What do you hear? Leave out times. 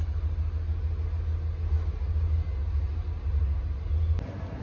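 Handling noise from a camera held close to the body.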